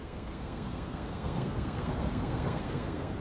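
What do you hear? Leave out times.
Surf washing up a sandy beach, a steady rushing noise mixed with wind rumbling on the microphone, slowly building in level.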